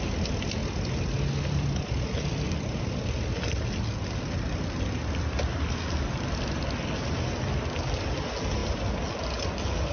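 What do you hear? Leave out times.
Low, steady rumble of wind and road noise while riding a bicycle.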